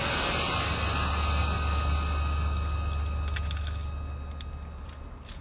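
A vehicle passing close by outside the parked car: a low rumble that swells and then fades away. It opens with a sudden rustle of a paper food wrapper, and a few sharp crackles come near the end.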